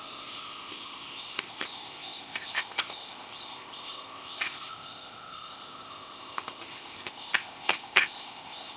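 Cats eating from bowls: irregular sharp clicks and crunches of chewing and bowls, bunched in short runs. A faint background tone rises and falls slowly, about every four seconds.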